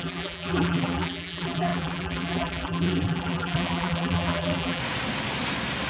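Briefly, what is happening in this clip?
Steady hiss of water boiling in a wok.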